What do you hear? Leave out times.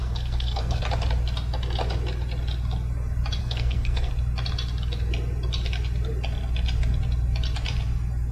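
Computer keyboard typing in irregular bursts of key clicks.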